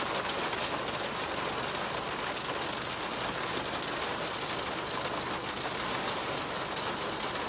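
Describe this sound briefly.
Rain falling on wet ground, at a moderate level.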